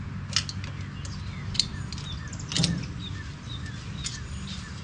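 Scattered metallic clicks and clinks as the front wheel bearing is worked out of a Ford F350 rear wheel hub, the loudest near the middle. A bird repeats short falling chirps, about three a second, through the second half.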